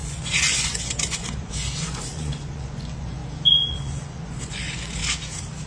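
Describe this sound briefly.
Paper cards being handled and slid on a table: a few soft rustling scrapes.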